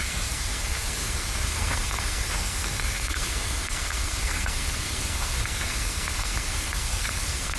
Crabs in Salt Marshes
hydrophone recording of crabs in small body of water